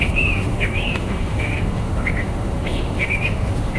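Small birds chirping over and over, short calls that rise and fall in pitch, over a steady low rumble of outdoor noise.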